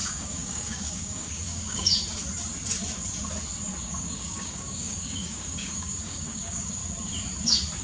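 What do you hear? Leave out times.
Outdoor insect drone, a steady high buzz like cicadas or crickets.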